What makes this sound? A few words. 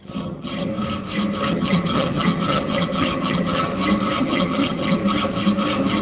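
hacksaw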